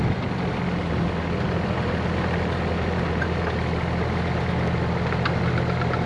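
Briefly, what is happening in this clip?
Terex mini excavator's diesel engine running steadily, with a few sharp knocks from the machine.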